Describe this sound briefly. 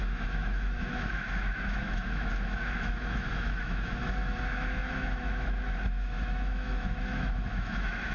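Arctic Cat XF 800 snowmobile's two-stroke twin engine running at a steady cruising speed, heard from the rider's seat.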